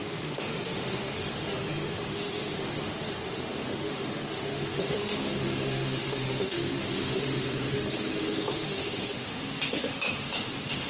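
Minced meat sizzling in a steel wok as a metal ladle stirs and scrapes it, with irregular clinks and knocks of the ladle against the wok, more of them in the second half. A steady low rumble runs underneath.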